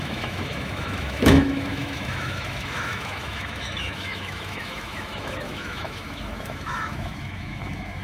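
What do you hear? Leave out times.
Honda Civic's hood being lowered and shut.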